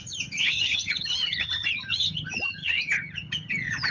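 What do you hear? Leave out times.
Oriental magpie-robin and green leafbird singing in quick succession: a dense, unbroken stream of rapid chirps and whistles over a faint low hum.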